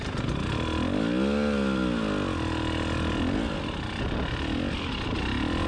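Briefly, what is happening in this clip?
2021 Husqvarna TX300i fuel-injected two-stroke engine being ridden, its pitch rising and falling again and again as the throttle is opened and closed.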